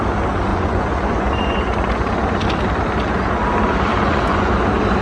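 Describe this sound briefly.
WDG-5 diesel-electric freight locomotive, with its 20-cylinder two-stroke EMD 710 engine, approaching slowly at the head of a freight train. Its engine rumble is steady and grows gradually louder as it nears.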